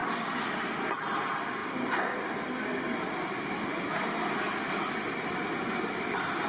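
Large pan of chicken curry being stirred with a long metal ladle over a wood fire: a steady noisy din, with a few sharp clicks.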